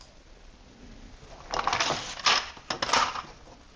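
Clicks and taps at a computer: a brief rustle, then a few sharp clicks in the second half, the two loudest about two-thirds of a second apart.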